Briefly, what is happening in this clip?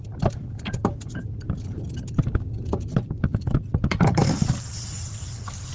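Chef's knife chopping carrots on a bamboo cutting board.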